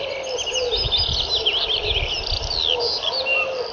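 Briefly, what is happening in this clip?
Dense spring chorus of many songbirds chirping and trilling together.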